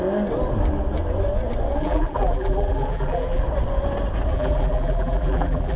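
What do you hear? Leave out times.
Mitsubishi Lancer Evolution IX rally car's turbocharged four-cylinder engine heard from inside the cabin at speed on a gravel stage. The revs climb and drop with the gear changes over a heavy rumble, and gravel ticks against the car.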